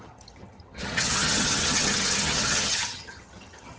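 Kitchen faucet running into a stainless steel sink: a steady hiss of water that starts about a second in and is shut off after about two seconds.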